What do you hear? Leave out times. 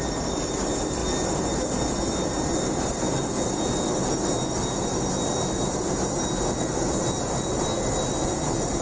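Loud, steady din of a bulk carrier's engine room: running machinery making a dense, unbroken noise with several steady high whines on top.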